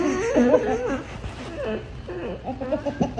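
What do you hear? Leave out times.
A toddler's voice.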